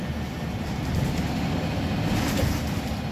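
Scania L94UB Wright Solar single-decker bus heard from inside the passenger saloon while under way: a steady low diesel engine drone mixed with road rumble.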